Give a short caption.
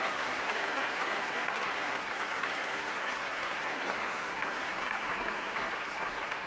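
Concert audience applauding steadily.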